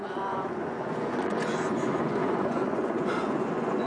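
MH-60 helicopter passing very low and close overhead, its rotor and turbine noise building within the first second and then staying loud.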